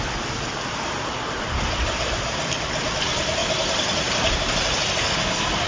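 Street traffic: cars and a lorry driving past with their engines running, a steady rush of road noise, with a faint steady whine through the middle.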